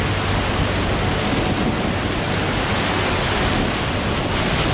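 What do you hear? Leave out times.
Whitewater of a river rapid rushing and splashing around a raft, in a steady loud rush, with wind buffeting the microphone.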